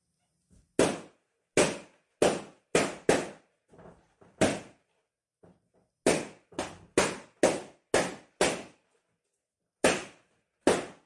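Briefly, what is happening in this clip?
Latex balloons being popped one after another: about forty sharp bangs, often in quick runs of two to four, each with a brief echo.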